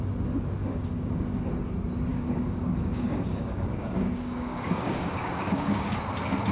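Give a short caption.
Passenger train running on the rails, heard from inside a carriage: a steady rumble with a low hum.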